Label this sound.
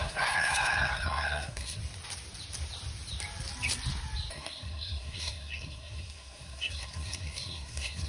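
rooster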